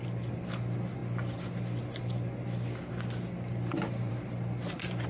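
Pages of a paperback book being leafed through by hand: soft paper rustles, with a sharp flick about three and a half seconds in and another about a second later. A steady low hum runs underneath.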